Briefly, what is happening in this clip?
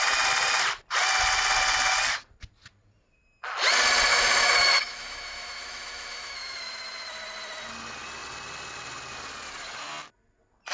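Black & Decker 12-volt cordless drill/driver drilling into a square iron tube held in a vise.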